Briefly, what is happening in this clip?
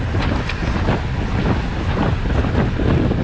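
Wind buffeting the camera's microphone as a road bike descends at speed: a loud, steady low rush with small irregular gusts.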